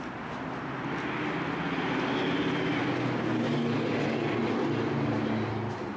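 A passing vehicle's engine, growing louder to a peak about four seconds in and then starting to fade.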